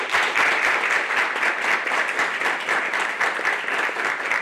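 An audience starts applauding all at once and keeps up loud, steady clapping from many hands.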